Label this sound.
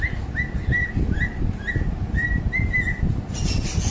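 bird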